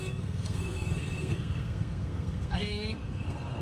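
City street traffic noise heard from an open e-rickshaw at the roadside: a steady low rumble of passing vehicles, with a couple of held high tones in the first half.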